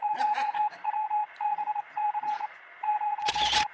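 Mobile phone keypad beeps: runs of quick, short beeps all at one pitch as the keys are pressed in texting. There is a short loud burst of hiss about three and a half seconds in.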